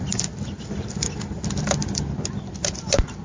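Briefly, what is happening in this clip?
Light, scattered clicks and handling rustle as a finger presses the mode/trip button on a Buell Ulysses XB12X's instrument panel.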